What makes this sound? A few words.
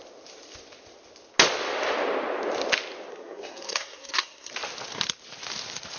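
rifle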